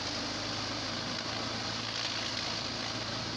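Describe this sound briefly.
Belt-driven hammer mill running steadily while dry maize stalks are fed in and shredded: a loud, steady noise over a low hum from its drive.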